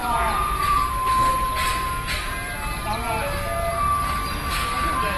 岳明國小, Su'ao Township - In front of the primary school
In front of the primary school, Hot weather, Traffic Sound, Birdsong sound, Small village, Garbage Truck, Sound from Builders Construction